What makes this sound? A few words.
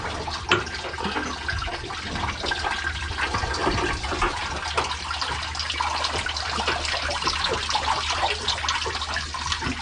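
water spray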